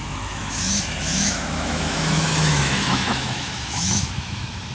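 A motor vehicle driving past on the road, its engine and tyre noise swelling to its loudest around the middle and then easing off.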